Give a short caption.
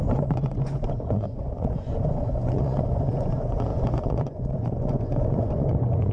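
Mountain bike ridden fast over a dirt forest trail: a loud, steady rumble of tyre and wind noise on the bike's microphone, with a few sharp knocks and rattles from the bike over bumps.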